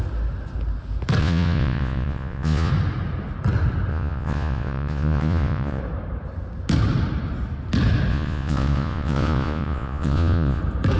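A basketball bouncing on a hardwood gym floor, each bounce echoing in the big hall. The first few bounces are loose and spaced out, then in the second half it settles into a steady dribble about every three-quarters of a second.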